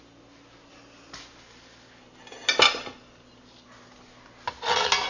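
Metal utensils against a cast-iron Dutch oven: a single sharp clank about halfway through, then a metal serving spoon scraping and clattering in the pot near the end as it scoops.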